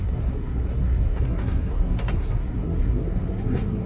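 A few scattered key clicks from an AULA F3010 membrane keyboard as keys are pressed, over a steady low background rumble.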